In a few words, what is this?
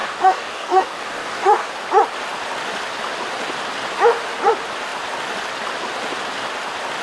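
dog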